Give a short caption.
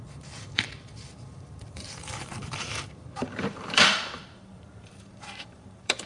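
A few sharp clicks and some soft rustling.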